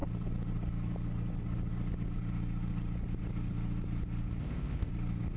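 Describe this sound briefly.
Ferry's engine running with a steady low drone.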